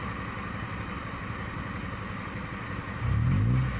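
Engines idling with a low steady rumble in stopped traffic, then an engine revs up briefly, rising in pitch about three seconds in.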